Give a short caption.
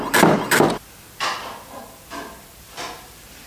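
Kitchen knife slicing fennel stalks thinly on a wooden chopping board.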